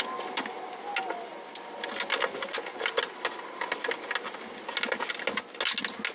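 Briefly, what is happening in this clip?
Plastic track sections of a Lionel John Deere battery-powered toy train set clicking and clattering as they are snapped together and set down on a tabletop: a run of irregular sharp plastic clicks.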